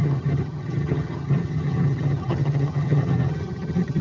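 Doppler audio return of a moving vehicle on a highway, heard from the AN/TPS-25 ground surveillance radar's loudspeaker as a low, rough, uneven tone.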